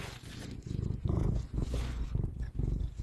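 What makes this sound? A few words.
cat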